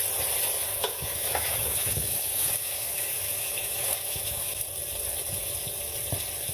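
Thick masala gravy with fried beef kababs sizzling in a metal pot over a medium flame, stirred with a wooden spoon that scrapes and knocks against the pot now and then. This is the bhuna stage, where the kababs are fried in the masala.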